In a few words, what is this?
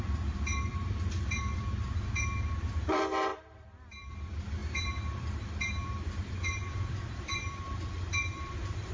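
train horn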